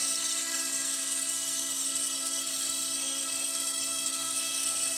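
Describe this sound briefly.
DeWalt DWP611 compact router on a Shapeoko 3 CNC machine spinning at high speed as its bit cuts MDF, with a Bucket Head shop vacuum pulling the dust through the dust shoe. A loud, steady whine with several held tones and no change in pitch.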